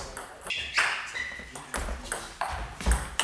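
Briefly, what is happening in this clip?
A table tennis rally.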